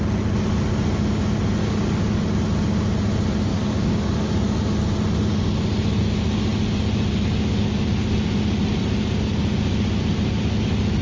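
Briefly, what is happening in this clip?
Seaplane's piston engine and propeller droning steadily, heard from inside the cabin.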